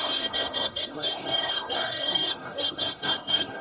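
A vehicle horn honking over crowd chatter: a few short toots, one long blast, then about five quick toots that stop shortly before the end.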